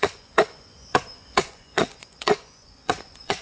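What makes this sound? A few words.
hatchet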